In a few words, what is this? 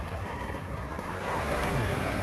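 waves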